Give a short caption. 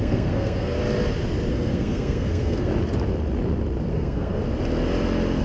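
Polaris Sportsman 570 ATV's single-cylinder engine running under way, revving up and easing off several times, through a CVT fitted with a new EPI clutch kit.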